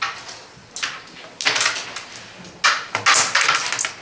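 Carrom break shot: the striker cracks into the packed centre formation of wooden carrom men, and the pieces clatter as they scatter, knocking against each other and the board's frame for about a second, about three seconds in. A couple of single clicks come before it.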